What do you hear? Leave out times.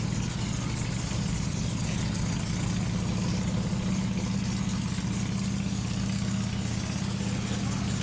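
Car engine and road noise heard from inside the cabin while driving slowly: a steady low drone.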